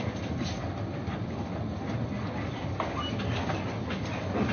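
Coach running on the road, heard from inside the cabin: a steady low engine and road rumble with scattered light rattles and clicks.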